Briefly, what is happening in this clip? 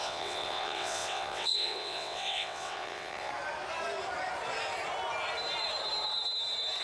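Many coaches and spectators talking and calling out over each other, echoing in a large hall.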